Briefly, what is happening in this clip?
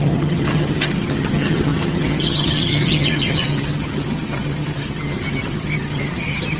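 Steady rain falling.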